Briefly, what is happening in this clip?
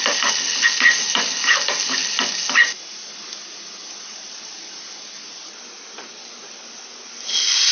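Minced garlic sizzling in melted butter in a nonstick frying pan, stirred with a wooden spatula that scrapes and taps the pan.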